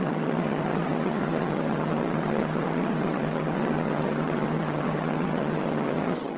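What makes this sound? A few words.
stream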